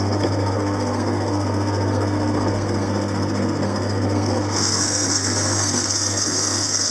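Metal lathe running with a steady hum while turning a flywheel. About four and a half seconds in, the cutting tool takes a cut, adding a high hiss that stops just before the end.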